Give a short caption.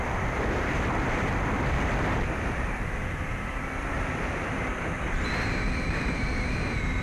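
A Bixler 2 electric RC plane in flight, heard from its onboard camera: a steady rush of airflow noise.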